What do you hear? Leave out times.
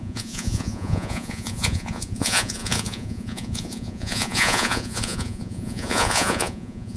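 Plastic foil wrapper of a 2018 Diamond Kings baseball card pack being torn open and crinkled by hand, in several short bursts of tearing and crinkling, over a faint steady hum.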